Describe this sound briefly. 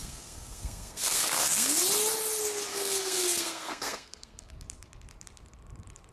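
Ground spinner fireworks (Pyro Power Tornado) hissing as they spin and spray sparks. The loudest spinner gives a whine that rises quickly.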